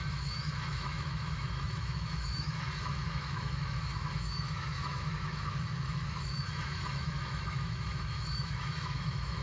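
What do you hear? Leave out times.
Industrial noise from a Korg Volca Sample sampler, run through a Boss ODB-3 bass overdrive with delay and reverb. It makes a steady, dense wall of distorted low rumble and hiss.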